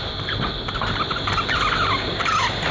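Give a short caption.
Budgerigars chattering: runs of quick, squeaky warbling chirps.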